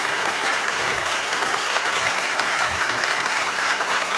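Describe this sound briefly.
Sustained applause from a large indoor audience, steady in level.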